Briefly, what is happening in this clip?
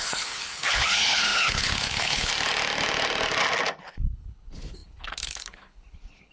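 Cordless drill boring a hole through a wooden timber-frame beam with a long drill bit.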